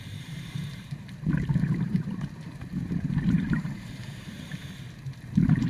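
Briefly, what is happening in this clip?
A scuba diver breathing through a regulator underwater.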